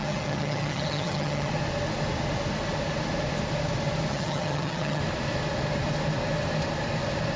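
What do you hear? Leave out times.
Car engine idling with a steady, unchanging hum, heard from inside a parked car's cabin.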